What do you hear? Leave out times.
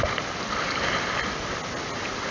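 Small waves lapping at the water's edge of a shingle shore.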